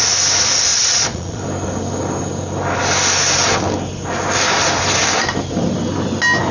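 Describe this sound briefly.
Oxy-fuel cutting torch hissing steadily as it cuts through the steel angle-iron rails of a bed frame.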